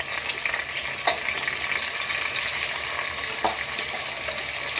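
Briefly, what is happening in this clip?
Soaked rice sizzling steadily in hot oil in an aluminium pot, just after being poured in, with a few metal clinks against the pot.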